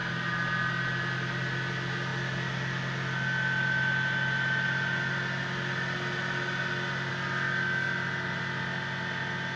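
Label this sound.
spin dryer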